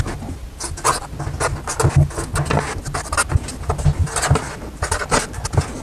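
A pen scratching quick handwritten words onto paper sticky notes in short, irregular strokes, with occasional light knocks on the tabletop.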